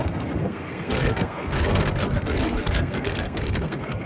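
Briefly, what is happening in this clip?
MEMU electric train running, heard from on board: a steady, loud rumble with constant rattling from the coach.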